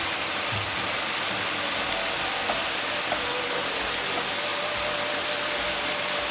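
Carrot, ginger and bamboo shoot sizzling in oil in a frying pan over low heat, a steady even hiss. The vegetables are searing on their surfaces rather than being tossed.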